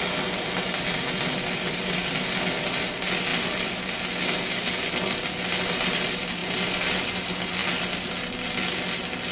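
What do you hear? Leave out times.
Wire-feed welder arc crackling and sizzling steadily over a low hum as a weld bead is run on a trike-frame gusset.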